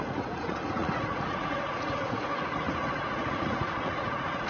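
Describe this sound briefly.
Engine of a moving vehicle running under way. Its pitch climbs slowly and drops back several times, as at gear changes, over steady road and wind noise.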